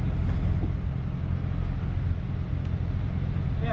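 Steady low engine hum and road noise from inside a moving bus.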